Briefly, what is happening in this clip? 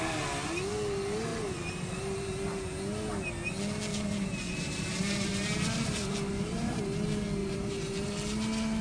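Radio-control aerobatic plane, a 3DHS Extra 330SC, flying overhead, the drone of its motor and propeller.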